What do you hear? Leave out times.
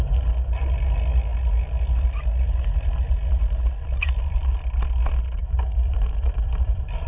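Wind buffeting the microphone of a camera on a moving bicycle, a steady heavy low rumble, mixed with tyre and road noise and scattered clicks and rattles from bumps in the road.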